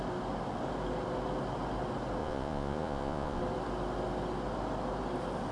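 Steady low rumble and hum of idling diesel trains on a station platform, with a few faint held tones over it.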